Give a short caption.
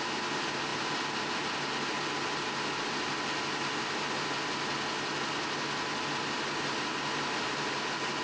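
Steady, loud rushing noise of machinery or blowing air, like large blowers, with several faint steady hums running through it.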